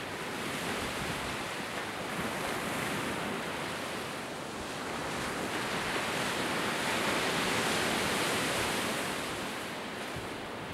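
Waves breaking on a shore: a steady wash of surf that swells and eases in slow surges, loudest about two-thirds of the way through.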